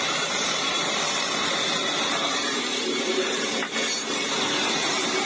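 Old bandsaw running and cutting lengthwise through a dry log slab: a steady hiss of the blade in the wood with a faint hum from the machine.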